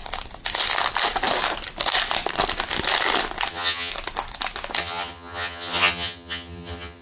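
Foil wrapper of a hockey card pack crinkling and tearing as it is ripped open by hand, in a run of irregular crackles that fade near the end as the cards come out.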